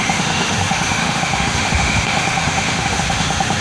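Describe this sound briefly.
Engine of a small advertising box truck running steadily, with a low rumble and a constant pulsing hum, mixed with street traffic.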